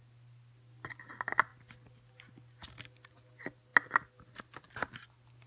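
Parts of a Tacamo Blizzard paintball marker being handled and fitted together by hand: a scatter of clicks, scrapes and rattles, in clusters about a second in and again around four and five seconds in.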